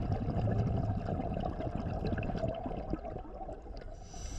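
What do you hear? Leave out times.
Scuba diver breathing underwater through a regulator.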